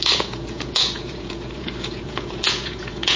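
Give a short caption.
Pembroke Welsh Corgi gnawing a dried buffalo trachea chew.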